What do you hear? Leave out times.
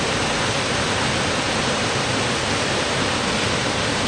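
Buttermilk Falls, a waterfall.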